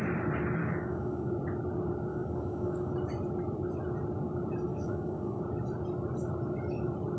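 Steady rumble of a passenger train running along, heard from inside the carriage, with a steady hum underneath. The noise is brighter and a little louder for about the first second, then settles to an even rumble.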